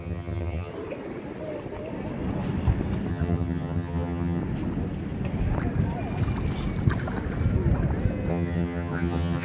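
Outdoor swimming-lake ambience: wind rumbling on the microphone under distant voices of people and children in the water.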